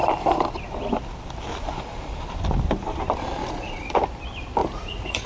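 Handling noise from a multimeter and its test leads: scattered knocks and rustles, then a quick run of about five sharp clicks near the end.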